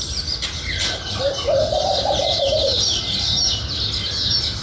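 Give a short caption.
Dense, constant high chirping and twittering of small birds.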